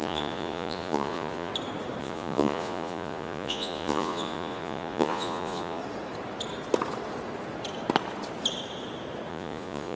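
Tennis rally on a hard court: sharp racket strikes on the ball and ball bounces, about one every second or so, with short high squeaks of tennis shoes on the court surface, over a low steady background of the arena.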